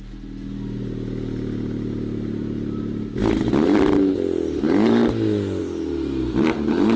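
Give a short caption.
Honda Civic Type R's turbocharged four-cylinder engine through an AWE triple-tip cat-back exhaust. It idles steadily.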